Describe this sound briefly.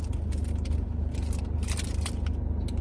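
Chewing a Rice Krispies Treat close to the microphone: a dense, irregular run of crisp crackles from the puffed rice. Under it is the steady low hum of a car, heard from inside the cabin.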